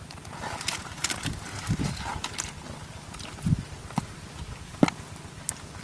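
A bare hand squelching and slapping in thick wet mud, groping for fish: scattered wet smacks and clicks, with louder thumps about one and a half, three and a half and four and a half seconds in.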